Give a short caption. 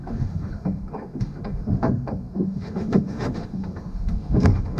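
Irregular knocks and clunks of a small wooden sailing boat's fittings as someone clambers aft and hauls up and locks the rudder, over a steady wash of water around the hull.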